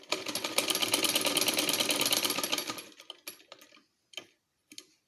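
Vintage sewing machine stitching at speed, a rapid run of stitch clicks for about three seconds as it sews a neckband onto a shirt's neckline, then slowing and stopping. A few separate clicks follow.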